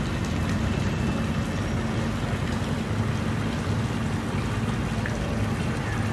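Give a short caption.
Park fountain's thin water jets splashing into a stone basin, an even rain-like patter over a steady low hum of city traffic.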